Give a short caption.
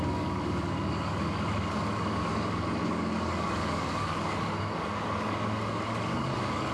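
Sur-Ron X electric dirt bike riding on pavement: a thin motor whine slowly rises and falls in pitch with speed over a steady rush of road and wind noise. The bike's bearings are noisy.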